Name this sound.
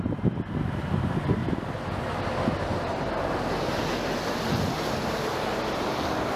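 jet airliner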